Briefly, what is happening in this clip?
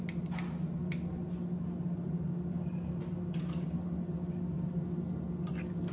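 A steady low hum from the kitchen runs throughout.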